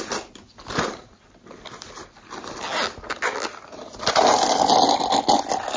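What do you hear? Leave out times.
Small plastic toys and containers handled by hand: scattered plastic clicks and taps.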